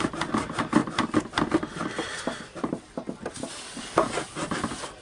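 Metal housings in the front end of a Hilti TE56 hammer drill clicking and scraping as they are worked loose by hand. A rapid run of small clicks thins out after about three seconds into a softer rubbing.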